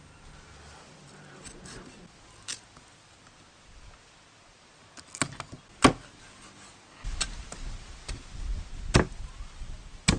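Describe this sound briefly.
Steel cleaver chopping a grilled duck into pieces on a thick round wooden chopping block.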